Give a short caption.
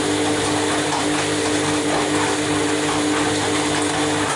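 Candy front-loading washing machine spinning a load of bathrobes.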